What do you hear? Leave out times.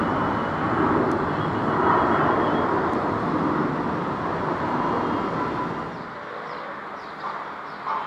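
Airbus A330 twin-engine jet airliner climbing out after takeoff, its engine roar slowly fading.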